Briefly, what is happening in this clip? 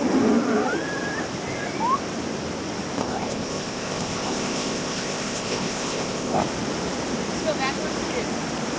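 Steady rush of river rapids around a whitewater raft.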